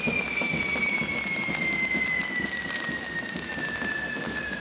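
Hand-held spark-spraying fireworks hissing and crackling densely. Over it, a single whistling tone falls slowly in pitch.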